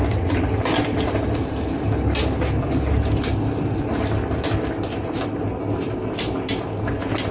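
Metal kitchen tongs clinking now and then against a glazed clay cazuela as pork ribs are moved around in the fava bean stew, a handful of faint sharp clicks over a low steady hum.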